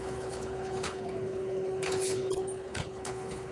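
Food-prep handling sounds at a sandwich counter: a few light clicks and a sharp knock about two and a half seconds in, over a steady electrical hum.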